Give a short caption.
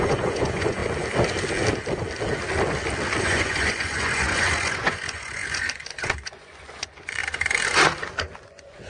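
Mountain bike ridden over rough ground, its knobby tyre rumbling and the bike rattling with dense, rapid clatter.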